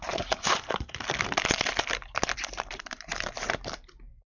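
Trading cards and their pack wrappers being handled: a dense run of crinkling and small clicks that cuts off abruptly near the end.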